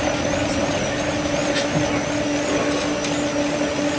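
Bicycle trainers whirring under two riders pedalling steadily: a constant hum with a high whine that wobbles in pitch several times a second.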